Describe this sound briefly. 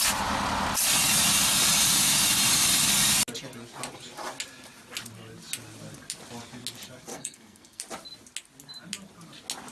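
A vehicle's low, steady engine drone, heard from inside.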